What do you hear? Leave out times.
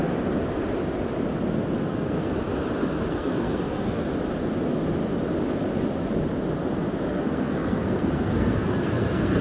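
Sea waves breaking and washing over a rocky shore ledge: a steady rush of surf.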